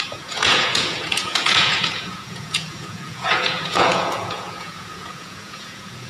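Multimeter test probes and their leads being handled and pressed onto a wire connector: a few sharp plastic clicks and knocks with rustling of the leads, the loudest click near the start.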